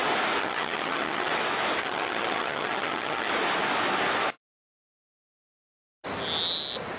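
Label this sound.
frog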